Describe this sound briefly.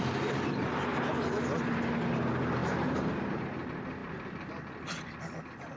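Ikarus-260 city bus pulling up at a stop.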